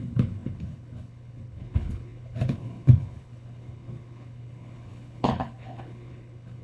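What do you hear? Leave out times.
Scattered small clicks and light knocks of a plastic outlet cover plate and its screws being handled and fitted over a wall outlet.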